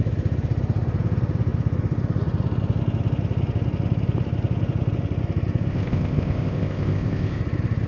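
A small engine running steadily at a fast, even beat.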